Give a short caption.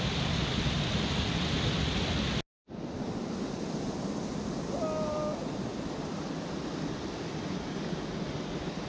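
Mountain stream cascading over rocks, a steady rush of water.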